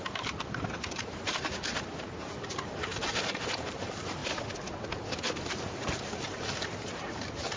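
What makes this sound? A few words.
snow gear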